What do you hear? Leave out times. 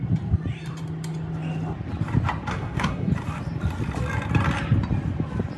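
Scattered metal clanks, knocks and scrapes from hand work on a rusty walking tractor's frame, tines and gearbox.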